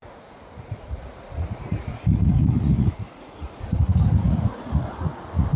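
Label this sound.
wind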